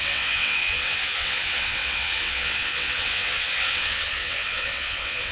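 Makita cordless hedge trimmer running steadily as its blades clip through a dense hedge: a constant buzzing hiss with a thin high whine on top.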